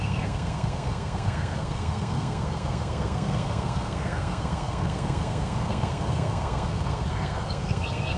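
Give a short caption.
Outdoor ambience.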